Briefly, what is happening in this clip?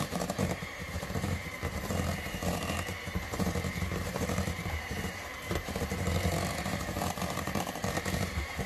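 Kenwood 150 W electric hand mixer running steadily as its beaters churn thick cake batter in a stainless steel bowl.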